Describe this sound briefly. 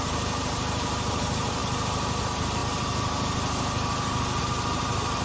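Laboratory motor–alternator set running steadily: a continuous machine hum with a steady high whine over it.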